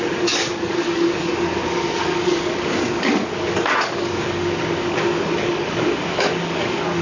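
Iron frame and loose steel bars clanking against each other and the concrete floor as they are handled: about half a dozen separate metal knocks, the loudest about three and a half seconds in, over a steady hum.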